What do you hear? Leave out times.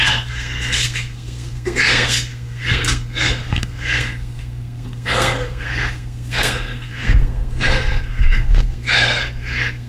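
A man's hard, fast breathing while exercising with a resistance band.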